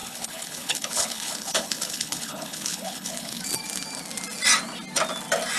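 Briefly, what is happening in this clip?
Oil and dosa batter sizzling on a hot tawa.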